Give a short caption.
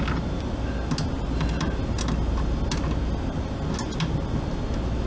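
A small screw with a plastic washer being handled and fitted into a metal equipment panel.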